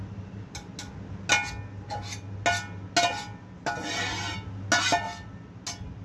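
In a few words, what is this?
spatula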